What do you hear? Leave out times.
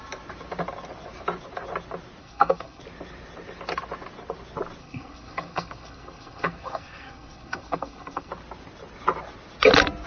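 Small screwdriver and wire ends clicking and tapping as they are worked into the terminals of a plastic inverter wiring box.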